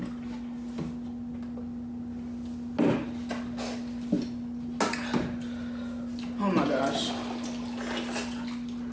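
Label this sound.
pouring water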